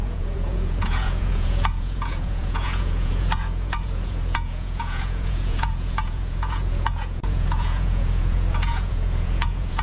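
Metal spatulas clinking and scraping on a large flat griddle as chicken pieces are chopped and tossed, in irregular sharp clinks about one or two a second, over a steady sizzle of frying.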